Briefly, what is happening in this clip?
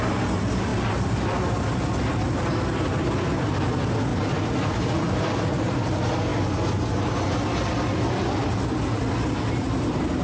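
An engine idling steadily, a low even sound that does not rise or fall.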